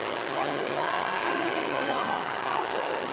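Children's voices and calls in an indoor swimming pool, over a steady hiss of water.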